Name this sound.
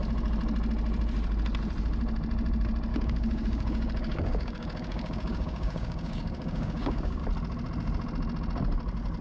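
outboard motor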